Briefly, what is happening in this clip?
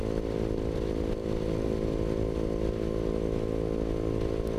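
Suzuki Raider R150 Fi's single-cylinder engine, heard from the rider's seat while under way and pulling.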